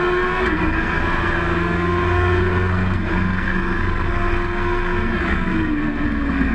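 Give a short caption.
Dwarf race car's engine heard from inside the cockpit at racing speed, its pitch climbing under throttle and dropping off into the corners several times over, with steady wind and road rush underneath.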